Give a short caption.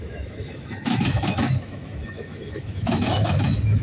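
A double-stack freight train of well cars rolls steadily past.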